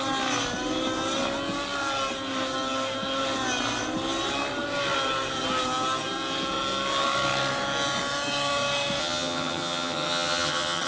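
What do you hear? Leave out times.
Align T-Rex 700 Nitro RC helicopter's two-stroke glow-fuel engine and rotor running at full power during 3D aerobatics.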